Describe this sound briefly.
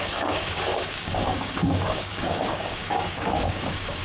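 Diced carrots and onions sizzling in oil in a frying pan, a steady hiss with a few short, light knocks of a utensil against the pan.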